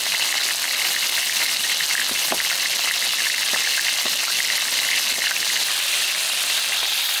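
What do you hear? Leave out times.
Chicken drumsticks frying on a hot steel disc pan.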